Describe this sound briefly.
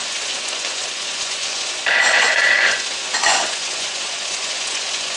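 Tempeh, tomato, onion and garlic sizzling steadily in hot oil in a nonstick frying pan. Short bursts of a spatula stirring and scraping through the pan come several times.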